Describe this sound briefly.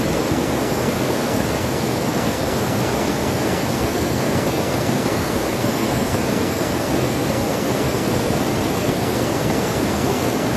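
Stream tumbling over low rock cascades and around boulders: a steady, unbroken rush of water.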